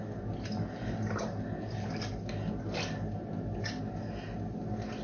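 Wet fabric squelching as it is pressed down under a pot of turmeric dye, with scattered small clicks, over a steady low hum.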